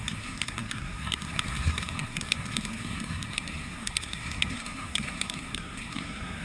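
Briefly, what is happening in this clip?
Motorcycle riding on a wet road in the rain: a steady low rumble of engine and road noise, peppered with frequent sharp clicks and patter from raindrops hitting the camera.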